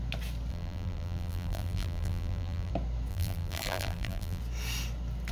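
Light paper rustles and a few soft taps from hands pressing down and handling a glued paper collage piece, with a slightly louder rustle about three and a half seconds in, over a steady low hum.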